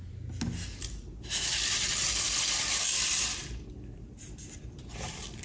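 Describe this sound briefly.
Hot fat sizzling in a frying pan as orzo is stirred in it with a wooden spatula, which scrapes and taps against the pan.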